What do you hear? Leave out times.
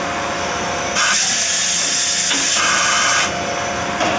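Mazak Integrex 300-IIIS multitasking CNC lathe running an automatic tool change on its milling head: a steady machine whine.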